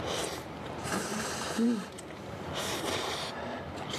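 Ramyeon noodles slurped in three hissing draws, a short one at the start and two longer ones after, with a brief "mm" hum between them.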